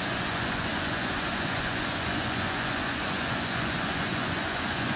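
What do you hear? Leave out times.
Cusárare waterfall pouring down a rock face: a steady, even rush of falling water.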